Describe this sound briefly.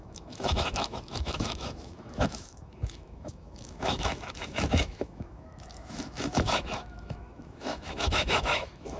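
Kitchen knife slicing through raw beef on a wooden cutting board in repeated sawing strokes, the blade now and then knocking sharply on the board.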